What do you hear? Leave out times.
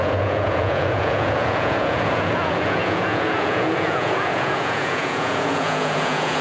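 A pack of IMCA Modified dirt-track race cars running together, their V8 engines making a loud, steady drone that holds throughout.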